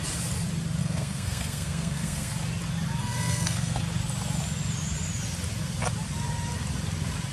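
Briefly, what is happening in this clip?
Steady low rumble of a distant engine, with a few faint short high chirps and light clicks over it.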